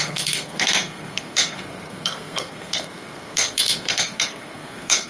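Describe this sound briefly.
Ratchet-head torque wrench tightening the cylinder head nuts of a Polaris two-stroke 400 ATV engine. Sharp clicks come in quick clusters.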